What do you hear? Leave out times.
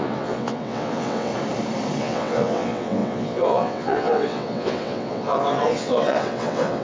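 Running noise of a passenger train heard inside the carriage: a steady rumble with a low hum.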